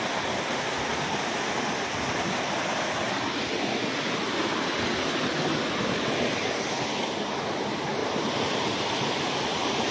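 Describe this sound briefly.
Small forest waterfall and its stream: a steady rush of falling water splashing into a rocky pool.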